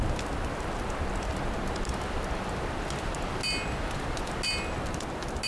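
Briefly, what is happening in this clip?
Open fire crackling in a fireplace.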